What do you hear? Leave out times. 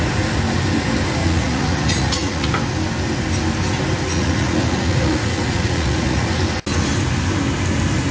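Steady rumble of the ventilation hood over a teppanyaki griddle.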